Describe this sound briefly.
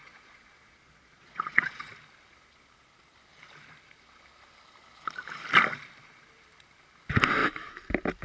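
Small waves washing over a camera at the water's edge.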